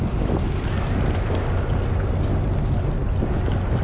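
Steady low rumble of a sportfishing boat's engine running, with wind on the microphone.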